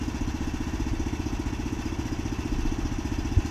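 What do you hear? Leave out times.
Small gasoline engine of a portable bandsaw mill running steadily.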